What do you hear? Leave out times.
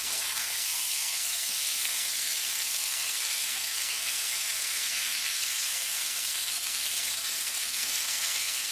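Breaded pork cutlet shallow-frying in hot oil in a frying pan: a steady, even sizzle.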